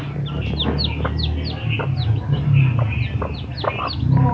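Newly hatched chick peeping repeatedly: short high peeps that slide downward, about three a second.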